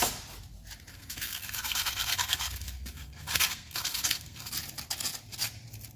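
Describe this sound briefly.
Hand scraping and rubbing on a scooter's metal drum-brake backing plate, in uneven bursts of scratchy hiss, with scattered sharp clicks of metal.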